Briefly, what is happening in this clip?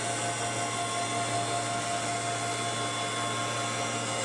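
Double-sided lamella edge-milling machine starting up.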